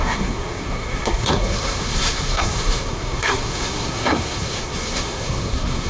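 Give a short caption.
Metal serrated tongs click and tap as sandwich fillings are laid into a baguette.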